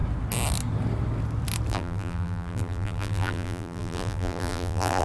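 Plastic cable tie zipped tight through its ratchet head, two quick rasping pulls at the start, then a few faint clicks and light rustling.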